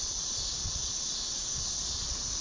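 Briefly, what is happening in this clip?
Steady high-pitched chorus of summer insects, with low rumble from camera handling underneath.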